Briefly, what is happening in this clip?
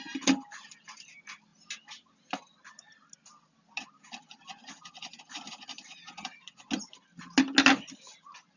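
Irregular clicks, taps and clatter of a screwdriver and the sheet-metal chassis and plastic bezel of an LCD monitor being handled and fitted together during reassembly.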